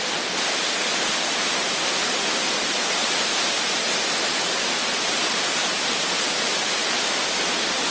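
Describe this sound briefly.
Entrance Cascade, a waterfall in high flow, pouring through a narrow rock gorge: a steady, unbroken rush of falling water.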